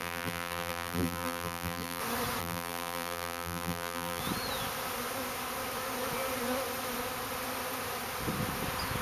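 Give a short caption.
Many honey bees buzzing around a hive entrance: a steady hum of wingbeats, with short louder swells as single bees fly close past.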